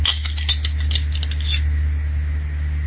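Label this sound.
hole saw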